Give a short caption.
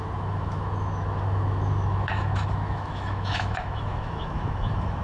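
Steady low engine drone, with several sharp clicks and faint, short high chirps.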